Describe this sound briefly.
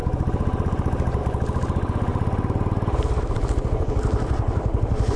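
Motorcycle engine running with a steady, fast pulsing beat as the bike is ridden slowly through a U-turn.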